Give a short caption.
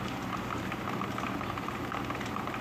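Steady rain falling, a dense patter of drops over a steady low hum.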